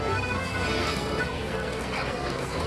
Main Street, Vancouver, BC, Canada - Main Street Car Free Festival